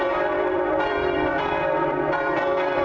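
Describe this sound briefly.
Three church bells, cast by Cornille-Havard in 1905 and 1954, swinging in full peal together. Their strikes overlap in a continuous, irregular clangour, each stroke ringing on into the next, at a steady loudness.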